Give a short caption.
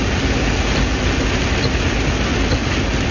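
Heavy rain on the windshield and cab of a truck driving at speed, over steady engine and tyre-spray noise heard inside the cab.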